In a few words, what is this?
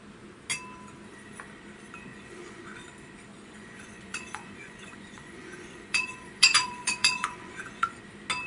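spoon on glass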